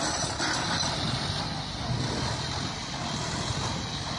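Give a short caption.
John Deere 5065E tractor's diesel engine running steadily as the tractor drives its front blade against a tree trunk to push it over.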